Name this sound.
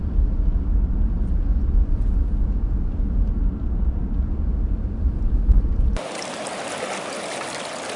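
car, river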